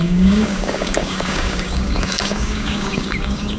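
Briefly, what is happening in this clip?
Small birds chirping throughout.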